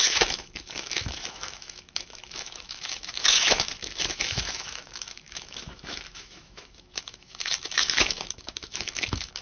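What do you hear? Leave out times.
Stacks of trading cards being handled, shuffled and set down on a table mat.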